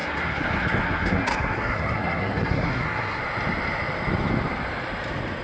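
Eurofighter Typhoon's twin EJ200 turbofan engines running at taxi power, a steady distant jet hiss, with wind gusting on the microphone.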